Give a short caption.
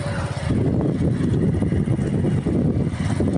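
Motorcycle engine running as the bike rides along a dirt track.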